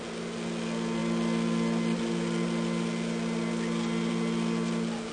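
A man's chanting voice holding one long, steady low note that slowly swells, shifting pitch a little about five seconds in.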